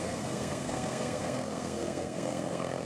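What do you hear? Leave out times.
Boeing B-17G Flying Fortress's Wright R-1820 Cyclone nine-cylinder radial engines running steadily with the bomber on the ramp.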